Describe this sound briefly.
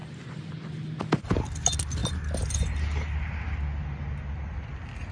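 Dog's collar tags jingling as the dog moves and mouths its rubber toy.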